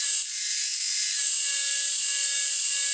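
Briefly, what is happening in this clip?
Belt grinder running with a steel knife blade held against the belt, grinding its profile in a steady, even hiss.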